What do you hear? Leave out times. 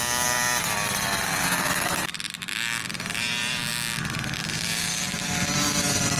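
Small junior dirt-bike engines revving as the bikes ride past, the pitch climbing and dropping with the throttle.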